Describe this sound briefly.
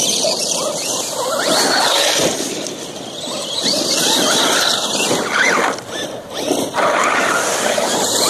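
Radio-controlled monster truck's motor whining up and down several times as it drives past.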